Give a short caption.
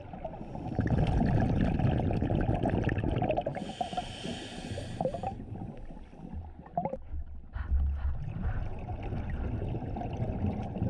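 Scuba diver breathing through a regulator underwater.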